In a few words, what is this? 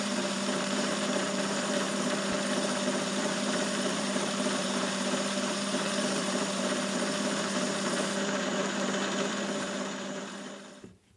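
lathe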